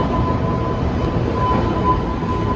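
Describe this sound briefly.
Building fire alarm sounding one steady high-pitched tone that wavers in strength, over a constant low rumble.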